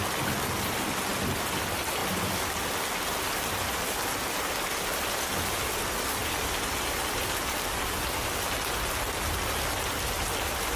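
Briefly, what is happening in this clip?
Steady rain.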